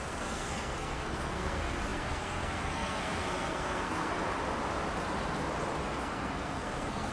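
A taxi pulling away from the curb and driving off, heard as a steady rush of car and street traffic noise.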